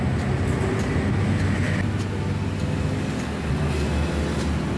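Wall-mounted oscillating electric fan running, a steady low hum of its motor and blades.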